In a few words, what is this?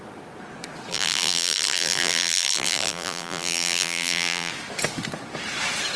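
tea making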